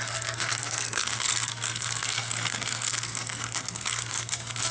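Wrapping paper being crinkled and rustled by hand as a present is unwrapped, in a dense run of small crackles.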